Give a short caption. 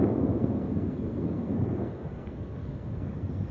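Wind buffeting a phone's microphone.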